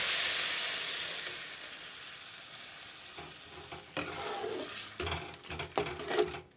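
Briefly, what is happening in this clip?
Water poured into a hot metal kadai of frying macaroni, peas and spices.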